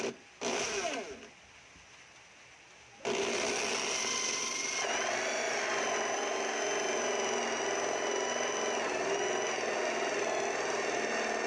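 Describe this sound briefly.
Electric drill with a hole saw cutting a round hole through the side of a wooden speaker cabinet. A couple of short spurts come first.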